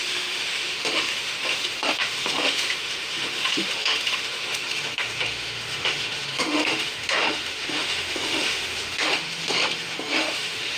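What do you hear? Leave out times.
Sliced hotdogs sautéing with ground pork, onion and garlic in a wok: a steady sizzle.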